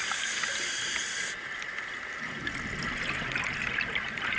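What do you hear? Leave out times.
Scuba diver breathing underwater through a regulator.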